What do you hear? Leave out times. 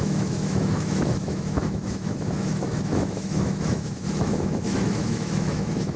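The motor of a 4.8 m river sled boat running steadily at cruising speed through choppy water, with wind buffeting the microphone.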